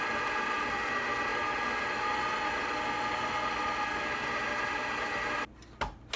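FIMEI tilt-head stand mixer's motor running steadily with a whine while the flat beater mixes cookie dough, then cutting off suddenly near the end. Two sharp clacks follow as the mixer head is tilted up.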